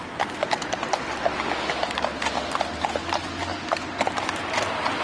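Hooves of two walking horses clip-clopping on a paved path, a quick, uneven run of sharp strikes overlapping from the two horses.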